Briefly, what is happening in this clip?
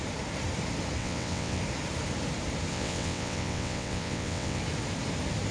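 Steady rush of fast, flood-swollen river water churning through a standing surf wave.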